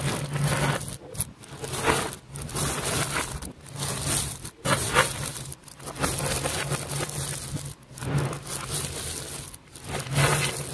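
Thousands of small neodymium magnet balls being squeezed, pulled apart and pressed together by hand. The result is a dense crackling, clicking rattle as the balls snap together and separate, coming in uneven surges with a few brief pauses.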